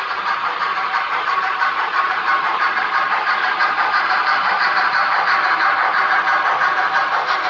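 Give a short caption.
Model steam trains running on a layout: a steady rolling rumble of wheels on track with motor hum.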